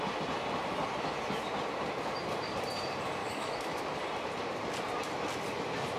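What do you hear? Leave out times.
Passenger train coaches rolling past, their wheels clattering over the rail joints with a few brief high wheel squeals.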